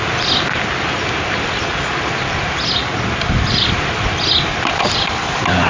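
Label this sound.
camera handling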